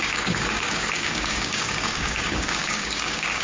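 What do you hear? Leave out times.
Battered banana fritters frying in hot oil in a wok: a steady, dense crackling sizzle as the batter cooks.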